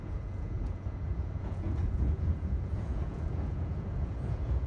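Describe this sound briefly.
Steady low rumble of an R68A subway car running at speed, heard from inside the car: wheels on rail and the car body shaking.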